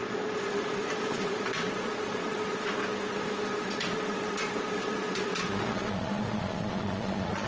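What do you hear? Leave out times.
Chocolate-moulding machinery running with a steady hum and sharp clicks and knocks at irregular intervals.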